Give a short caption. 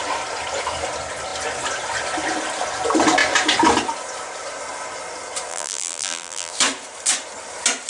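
A toilet flushing.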